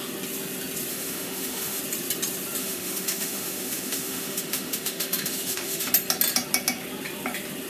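Noodles sizzling on a steel hibachi griddle while a metal spatula scrapes and clicks against the plate, with a quick run of clicks about five and a half to six and a half seconds in, over a steady low hum.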